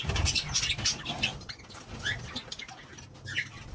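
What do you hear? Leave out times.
Frillback pigeons cooing low and quail making short high calls, mixed with many short sharp clicks and an occasional flutter of wings.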